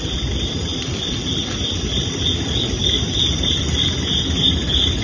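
Crickets chirping in a steady, evenly pulsing high trill, over a low rumble from the bicycle rolling along.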